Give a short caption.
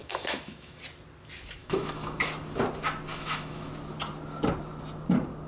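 Books and magazines being handled and set down on wooden shelves: paper rustling and a series of light knocks.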